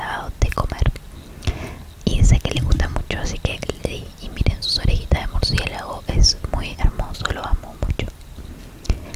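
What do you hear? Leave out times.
A woman whispering in Spanish, in short phrases with pauses.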